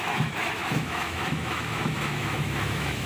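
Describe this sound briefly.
Ice cubes and fruit drink stirred in a large plastic bucket with a long stick.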